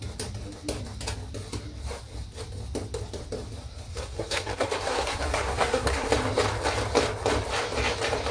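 Shaving brush working lather onto the face: a faint, rapid, wet scrubbing that grows louder about halfway through.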